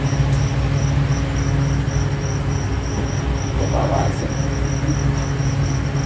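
A cricket chirping steadily in a high, even rhythm of about four chirps a second, over a steady low hum.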